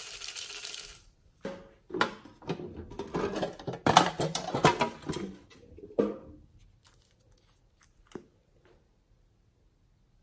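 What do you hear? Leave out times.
Small plastic containers being handled and glitter and sequins shaken out over slime: scattered clicks and rattles.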